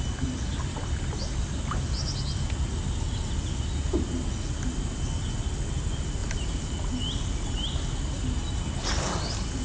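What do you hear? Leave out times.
Outdoor forest-lake ambience: a steady high insect drone with scattered short bird chirps over a low background rumble. There are three brief knocks.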